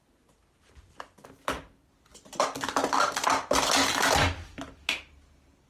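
Plastic sport-stacking cups clattering in a fast run of about two seconds as three stacks of three cups are stacked up and down (a 3-3-3 sequence), with a few light taps before it and one after.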